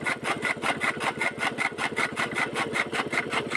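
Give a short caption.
Small petrol engine running steadily, belt-driving a chaff cutter (toka) as green fodder is fed in and chopped, with a fast, even rhythm of pulses from the machine.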